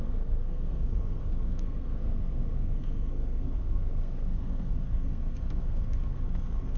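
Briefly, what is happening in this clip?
Renault Clio Symbol's engine heard from inside the cabin, running at a low steady rumble while the car waits in traffic.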